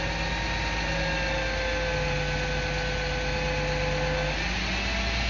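Work truck's engine running steadily, with a whine that slowly sinks in pitch and stops about four and a half seconds in.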